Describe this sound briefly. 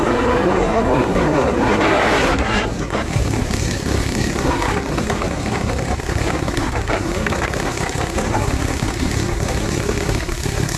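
ATV quad bike engine running steadily while riding along at speed.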